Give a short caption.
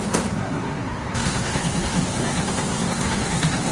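Small motorised LEGO Technic rack vehicle running, its gears clicking over the studs of the track as a steady whirring rattle.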